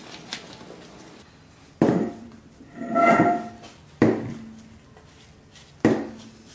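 Bernzomatic propane torch being handled and readied to light: three sharp clicks about two seconds apart, each trailing off briefly, and a short whistling tone about two and a half seconds in.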